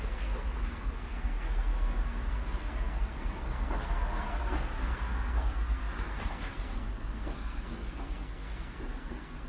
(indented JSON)
{
  "title": "refrath, dolmanstrasse, bauernmarkt",
  "description": "nachmittags in kleinem bauernamrkt an hauptverkehrsstrasse - kundengespräch\nsoundmap nrw - social ambiences - sound in public spaces - in & outdoor nearfield recordings",
  "latitude": "50.96",
  "longitude": "7.11",
  "altitude": "78",
  "timezone": "GMT+1"
}